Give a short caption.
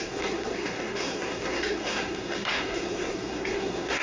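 Irregular sharp clicks and light knocks of a road bike tire's bead being pushed by hand over the edge of the rim, as the tire is fitted onto the wheel.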